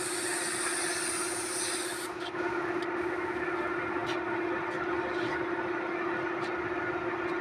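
Compressed-air paint spray gun hissing as it sprays, then cutting off abruptly about two seconds in. Under it an air compressor runs with a steady hum, with a few light clicks after the spraying stops.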